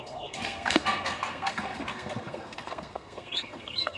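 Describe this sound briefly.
Ducklings peeping, a rapid run of short high chirps.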